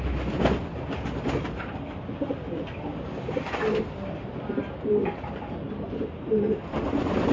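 Domestic pigeons bathing in a shallow basin of water, wings flapping and splashing in it with a few sudden splashes, the loudest near the end, while the flock coos throughout.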